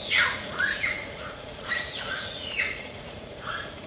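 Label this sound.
animal call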